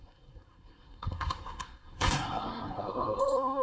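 Computer keyboard keystrokes as a distance is typed into a drafting program: a short run of key clicks a little past a second in, then a sharper key strike at about two seconds. A steady, held pitched tone follows that strike and runs to the end.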